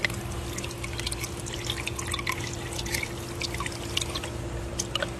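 Water swirling and trickling in a pool skimmer as a vortex turns around the Skim-A-Round basket, with a steady low hum underneath.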